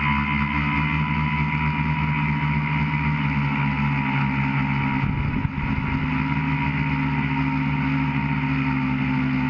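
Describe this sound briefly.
Tricopter's electric motors and propellers humming steadily as picked up by its onboard camera, the pitch shifting a little now and then as the throttle changes.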